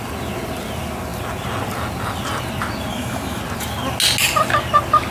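A hand-held training clicker clicks twice in quick succession about four seconds in, marking a small step by the horse. A few short clucks from chickens follow, over a faint steady low hum.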